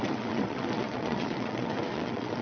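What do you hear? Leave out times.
Heavy rain falling on a corrugated zinc roof sheet: a steady, dense patter of drops over a constant rushing din.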